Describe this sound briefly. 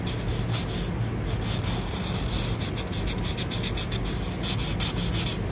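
Felt-tip marker rubbing back and forth on paper with the broad end of its tip, quick repeated strokes as a large area is colored in.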